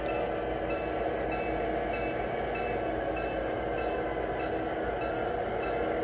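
Bell on an HO scale model diesel locomotive's sound system, ringing about twice a second over the steady hum of its engine sound. A brief sharp high sound comes right at the end.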